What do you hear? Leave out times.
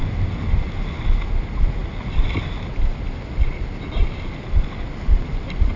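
Water slapping against the underside of a surfboard towed slowly on calm sea.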